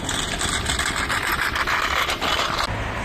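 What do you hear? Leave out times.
Bicycles and a kick scooter rolling past over asphalt.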